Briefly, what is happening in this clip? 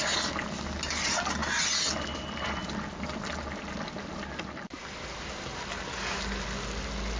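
A curry simmering and sizzling in a steel kadai over a fire.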